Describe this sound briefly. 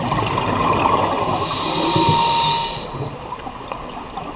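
Scuba diver breathing underwater through a regulator.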